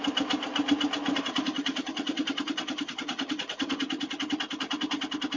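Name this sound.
sewing machine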